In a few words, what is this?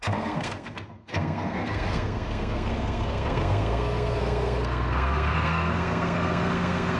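tractor engine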